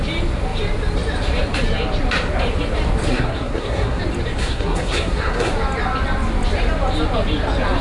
中山區永安里, Taipei city - In the restaurant
In the restaurant, Traffic Sound
Binaural recordings
Zhongshan District, Taipei City, Taiwan, 15 March 2014, 18:24